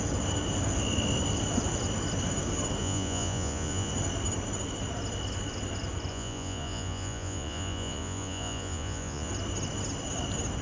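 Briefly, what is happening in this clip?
Crickets chirping steadily, with a low hum beneath.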